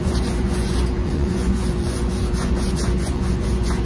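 A cloth rubbing and wiping over a small lacquered wooden chair-arm piece, a run of faint quick strokes over a steady hum.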